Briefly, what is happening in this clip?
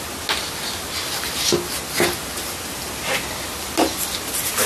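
Handling noise from the cut-out piece of surfboard deck skin being lifted and laid back onto the epoxy-soaked repair area: a dozen or so irregular light taps and knocks with soft rubbing in between.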